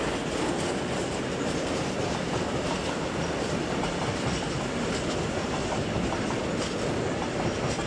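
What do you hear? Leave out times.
Freight train of tank wagons rolling past close by: a steady, loud rumble of steel wheels with the clickety-clack of wheelsets over rail joints.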